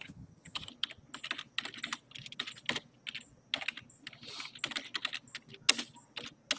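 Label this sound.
keyboard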